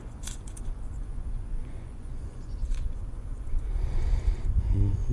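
A steady low rumble, like wind on the microphone, with two sharp clicks about a second and three seconds in. Near the end a man starts humming.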